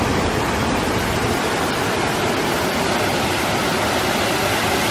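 Waterfall rushing: a loud, steady noise of falling water that does not change.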